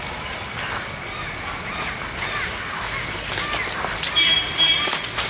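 Bird calls, which the speaker takes for eagles calling because they have noticed people nearby, over a steady high-pitched insect drone. A brief whistled call about four and a half seconds in and a few sharp snaps near the end.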